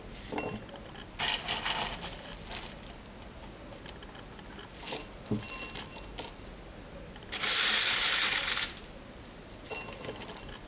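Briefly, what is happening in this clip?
Chunky orchid potting mix being worked into a terracotta pot by gloved hands: scattered light clinks and taps of hard pieces against the pot. Handling rustles come through too.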